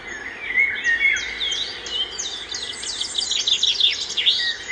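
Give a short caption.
Small birds chirping in quick, overlapping calls, coming and going with short lulls.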